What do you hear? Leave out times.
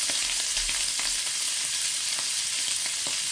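Marinated anchovies deep-frying in hot oil in a pan, a dense, steady sizzle.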